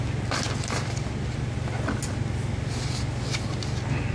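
Hands handling a mink-collared coat and its lining: a few short rustles and scuffs of fur and fabric being lifted and turned over, over a steady low hum.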